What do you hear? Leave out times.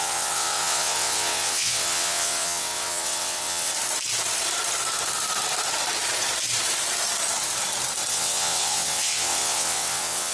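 Lego 12V electric trains running on their track.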